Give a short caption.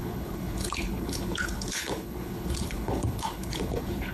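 Thick slime squeezed, pressed and worked by hand, giving wet squishing with many small sharp clicks and pops.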